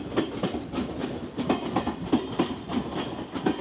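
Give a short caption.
Siemens EMU suburban electric train running past close by while braking: wheels clacking over the rail joints, with the traction motors' whine sliding slowly down in pitch as it slows.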